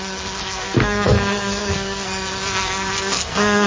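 Housefly buzzing in flight: a steady hum that breaks off briefly about three and a half seconds in and returns louder. There are two short faint sounds about a second in.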